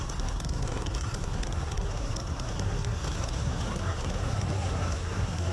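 Heavy rain pouring on a moving vehicle, heard from inside the cabin: a steady low rumble of engine and tyres on the wet road under an even hiss of downpour.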